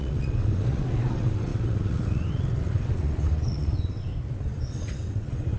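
Street ambience: a steady low engine rumble of motorbike traffic, with a few short high chirps and faint clicks over it.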